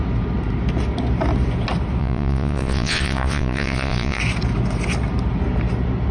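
Paper pages of a Stalogy B6 notebook being turned by hand: a few faint ticks, then a cluster of short paper rustles about two and a half to four seconds in.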